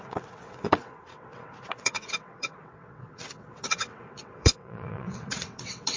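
A wooden rolling pin rolls dough on a wooden board, then scattered light knocks and clicks as the pin is set down and a small metal cutter presses circles out of the dough. The sharpest click comes about halfway through.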